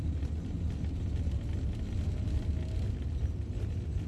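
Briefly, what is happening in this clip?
Inside a moving LVS-86K tram: a steady low rumble of the car running along the rails.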